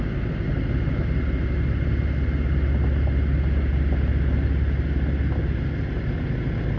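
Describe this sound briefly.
A 2015 Ram 3500HD's 6.4-litre gasoline V8 idling steadily.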